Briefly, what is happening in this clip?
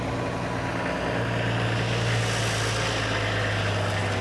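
Open safari game-drive vehicle driving past on a dirt track: a steady engine hum grows louder as it approaches.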